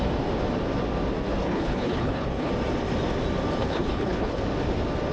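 Steady background noise of an industrial building: an even low rumble and hiss with faint steady hum tones, without any distinct knocks or events.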